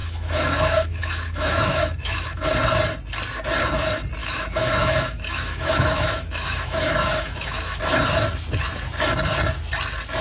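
Round chainsaw file rasping back and forth across a saw-chain cutter tooth, about two strokes a second, sharpening a tooth whose corner has been knocked off.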